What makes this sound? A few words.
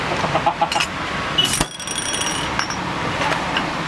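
soda bottle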